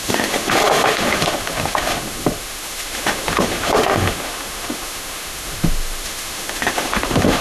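Hands snapping and crushing dusty, glitter-coated charcoal blocks: a run of irregular crunches and crackles, with a sharp snap about three and a half seconds in.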